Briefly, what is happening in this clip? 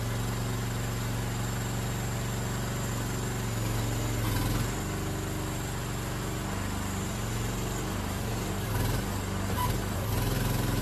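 Petrol engine of a Slanetrac HT1000 tracked mini dumper running steadily, its pitch shifting several times as it drives the tracks and powers the hydraulic high-tip raising the loaded skip.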